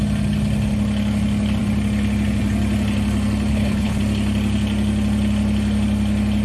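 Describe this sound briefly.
Kubota BX23S compact tractor's small three-cylinder diesel idling steadily.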